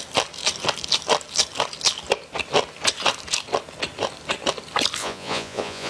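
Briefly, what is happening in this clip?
Close-miked crunching and chewing of crispy fried food: a rapid, irregular run of sharp crisp cracks as each mouthful is bitten and chewed.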